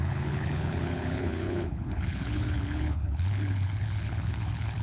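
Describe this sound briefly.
Several demolition derby cars' engines running together, revved up and down over and over, their pitch rising and falling in repeated sweeps above a steady low rumble.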